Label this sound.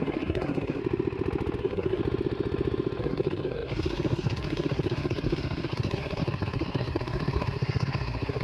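diesel engine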